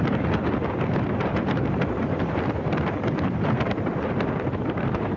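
Wind buffeting a microphone on a scooter moving at about 55–60 km/h: a loud, steady rush with constant gusty thumps.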